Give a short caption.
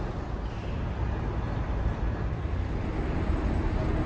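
Steady low rumble of a moving vehicle, growing a little louder as it goes.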